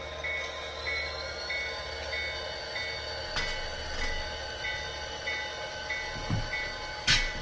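Sound decoder in an HO-scale Norfolk Southern diesel locomotive playing a steady low diesel engine hum and a locomotive bell ringing in an even rhythm, a little under twice a second. A few sharp clicks come through, the loudest near the end.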